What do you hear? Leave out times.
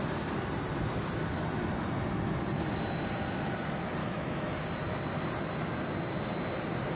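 Steady turbine whine and rush from a parked Embraer E190 jet, with a thin high tone held over the noise.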